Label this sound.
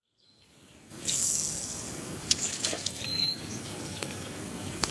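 nature ambience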